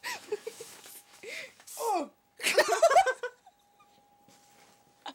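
Young people laughing and giggling in short, breathy bursts, with pitch sliding up and down; the loudest bout comes about three seconds in, then it dies down before picking up again near the end.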